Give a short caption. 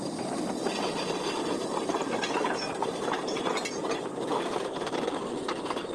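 Small electric narrow-gauge mine locomotive pushing an empty trolley along the rails.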